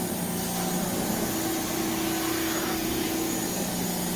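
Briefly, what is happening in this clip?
Carpet extractor's vacuum drawing through a floor wand stroked over carpet.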